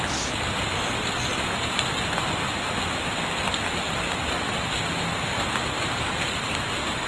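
Steady, even hiss-like noise with no change in level, and a few faint ticks.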